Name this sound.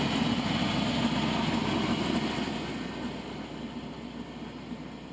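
truck engine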